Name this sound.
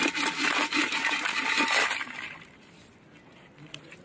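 crabs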